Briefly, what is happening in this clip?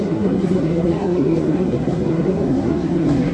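Schindler elevator car travelling downward.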